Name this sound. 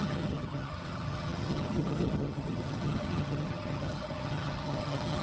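electric locomotive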